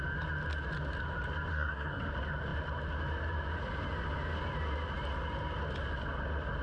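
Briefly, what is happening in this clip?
Vehicle engine running loud and steady, its pitch wavering slightly.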